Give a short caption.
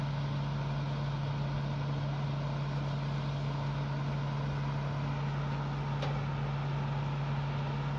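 Tractor-driven rice thresher running steadily: the tractor's diesel engine turning the threshing drum, with a constant low hum that does not change.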